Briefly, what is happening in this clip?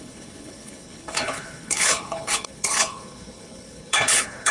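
Water poured into hot masala in an aluminium kadai.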